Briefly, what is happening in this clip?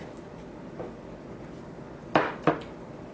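Dishware clinking while hands season a raw steak on a ceramic platter: a few faint scattered taps.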